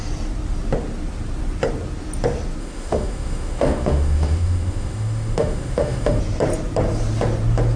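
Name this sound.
clicks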